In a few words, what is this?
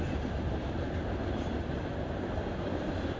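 train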